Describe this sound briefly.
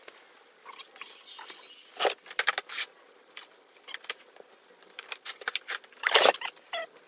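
Footsteps and handling noises on a concrete garage floor: scattered taps and clicks with short squeaks, and a few louder knocks.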